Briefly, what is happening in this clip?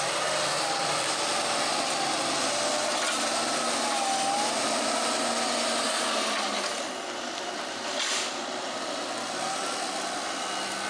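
Fendt tractor engines working on a maize silage clamp, rising and falling in pitch as the tractors push maize up the pile with a buckrake and roll it with a towed aerator. A thin high whine is heard mid-way, and there is one sharp knock late on.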